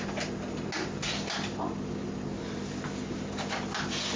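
Scattered light clicks and knocks of a powder scoop and a blender jar being handled on a kitchen counter, over a faint steady hum.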